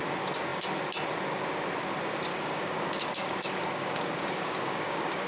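Light metallic clicks and clinks of a spoke wrench on the steel spokes and nipples of a bicycle rear wheel being trued, irregular and a few close together, over a steady hiss.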